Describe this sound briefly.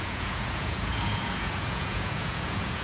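Busy road traffic: a steady low rumble of car and bus engines and tyres.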